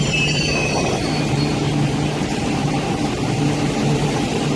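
A Kwun Tong Line metro train pulling out of the platform and picking up speed. It gives a steady low hum, with a high whine in about the first second.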